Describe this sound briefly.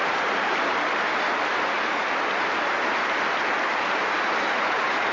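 Audience applauding in a dense, steady ovation.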